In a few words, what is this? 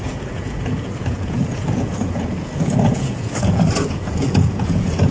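street ambience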